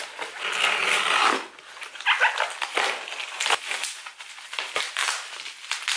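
Black plastic mailer bag crinkling and rustling as it is pulled and worked at by hand, with irregular sharp clicks and crackles; the mailer is hard to open.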